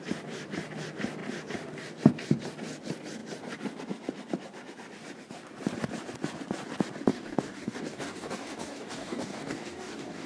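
Large horsehair brush buffing a black leather boot freshly coated in wax polish, a fast even rhythm of swishing back-and-forth strokes: the final buff that brings up the shine. A few sharper knocks cut in, the loudest about two seconds in.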